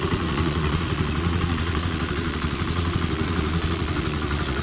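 Walk-behind power tiller's engine running steadily under load as it ploughs a garden plot.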